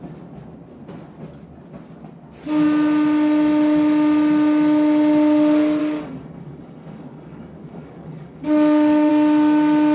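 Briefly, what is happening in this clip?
An electric railway car's air whistle, worked by a pull cord in the cab, sounding one steady tone in four blasts: long, long, short, long. This is the grade-crossing warning signal for a road crossing ahead. The car's running rumble continues between the blasts.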